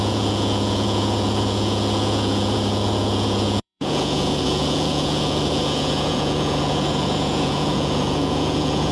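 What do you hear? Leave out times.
Velocity S-FG's 180 hp engine and pusher propeller droning steadily, heard inside the cabin.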